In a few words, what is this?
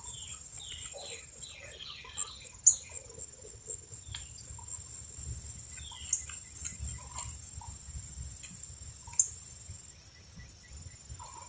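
insects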